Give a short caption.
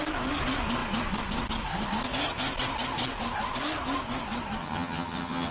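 A drift car's engine revving in quick surges over and over as its tyres skid and squeal.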